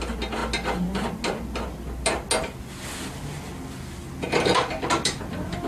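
Small metal clicks and rattles in short clusters as Allen bolts are threaded by hand through a steel rear rack into a scooter's frame.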